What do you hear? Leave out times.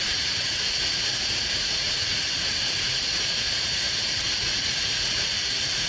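Steady hiss of air and Sea Foam cleaner being sucked into an open vacuum hose on a Toyota Tundra's 4.7 L V8, with the idling engine as a faint low rumble underneath. The engine's intake vacuum is drawing the cleaner in as it is poured.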